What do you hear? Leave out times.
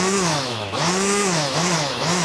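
Lawn mower motor running.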